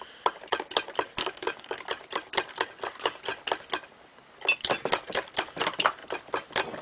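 A metal teaspoon clinks rapidly against a glass mug as egg yolks and sugar are beaten into kogel-mogel. It makes several strikes a second, with a short pause just past halfway.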